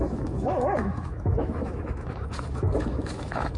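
Dog panting close by, with a short wavering whine about a second in and a few brief scuffling sounds.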